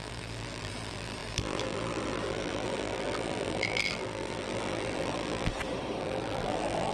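A fan running steadily, joined about a second in, after a sharp click, by the rushing hiss of a butane torch searing steak in a cast iron pan; the hiss grows louder near the end.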